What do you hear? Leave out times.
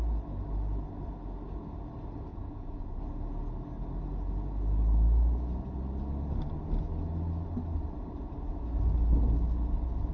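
Car driving, heard from inside the cabin: a steady low rumble of engine and road noise.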